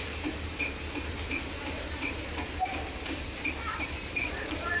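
Skywin automatic wafer-biscuit packing line running: a steady mechanical clatter over a low hum, with a short high tick repeating about every three quarters of a second as the machine cycles.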